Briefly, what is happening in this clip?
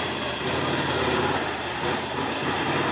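Tatra 815 6x6 trial truck's engine running hard under load as the truck crawls through deep mud, with an uneven, wavering pitch over a constant noisy haze.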